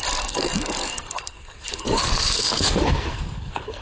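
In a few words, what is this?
water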